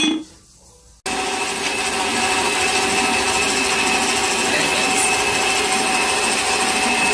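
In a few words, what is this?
stand mixer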